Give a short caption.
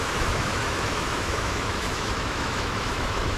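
Waterfall rushing.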